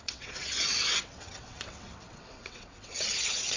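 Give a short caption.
Paper book pages being handled and rustled on a wooden board.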